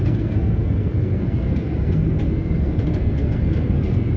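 Inside a moving city bus: the steady low rumble of the engine and road noise, with small rattles now and then.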